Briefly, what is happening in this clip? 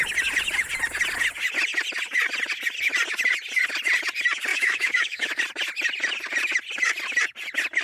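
A brood of mallard ducklings peeping nonstop, many rapid high calls overlapping.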